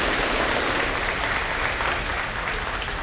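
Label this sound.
applause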